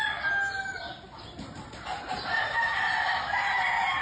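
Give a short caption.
Several gamefowl roosters crowing over one another, mixed with clucking, in near-continuous overlapping calls.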